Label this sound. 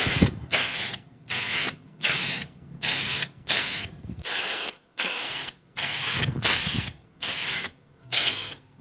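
spray paint can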